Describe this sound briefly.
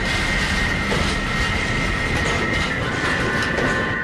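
Moving vehicle heard from inside.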